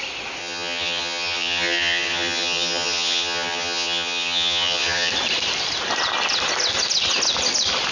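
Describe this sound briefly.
Dawn chorus of several forest songbirds singing and trilling together.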